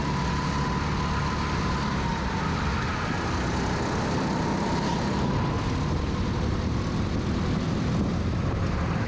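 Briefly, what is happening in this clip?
Go-kart engine running hard under the driver, its pitch climbing as the kart gathers speed and dropping as it slows for corners.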